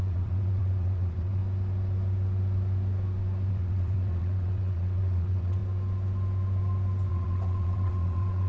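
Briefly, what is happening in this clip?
Steady low hum inside a Tokyo Monorail 10000 series car.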